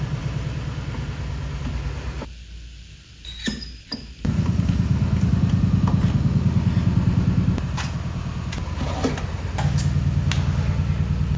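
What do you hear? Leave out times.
Wooden drawers being slid in and out of a cabinet on metal ball-bearing drawer slides: a rolling rattle with clicks.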